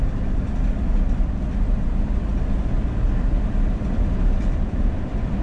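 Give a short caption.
Steady low rumble of a car's road and engine noise heard inside the cabin while cruising at highway speed.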